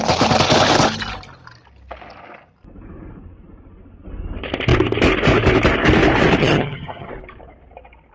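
Car tyre rolling over a row of LED light bulbs and crushing them one after another: a loud burst of cracking and crunching for about a second at the start, then, a few seconds later, a longer run of rapid pops and crunches lasting about two seconds.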